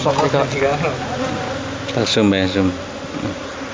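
Steady buzzing of a cluster of Asian honeybees (Apis cerana), with a man's voice over it, loudest a little after two seconds in.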